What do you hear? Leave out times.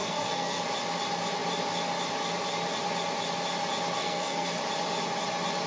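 Metal lathe running steadily with a constant hum while a parting tool cuts into a spinning brass workpiece, parting off a knurled knob.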